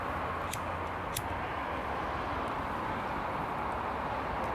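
Steady outdoor background noise of distant city traffic, with two sharp clicks about half a second apart near the start.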